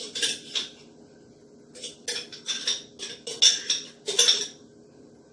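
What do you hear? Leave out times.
Kitchenware clinking and clattering as coconut gel is spooned out of a jar for fruit salad. A string of light clinks.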